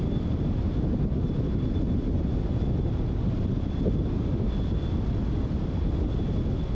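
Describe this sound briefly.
Car driving: steady road, tyre and wind noise.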